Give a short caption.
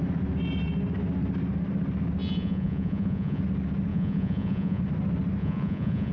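Steady low rumble of busy street traffic.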